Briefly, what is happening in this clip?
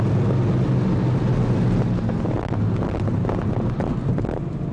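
Car engine pulling hard at high highway speed, heard from inside the cabin over loud wind and road rush. Its pitch holds steady and slowly climbs in places.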